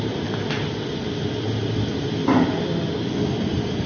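Steady room noise, a hum with hiss, with one short soft sound about two and a half seconds in.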